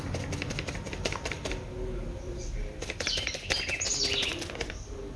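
Clear plastic bag crinkling faintly in many small crackles as powdered sulfur is shaken and tapped out of it onto a scale, with faint bird chirps about two and a half seconds in.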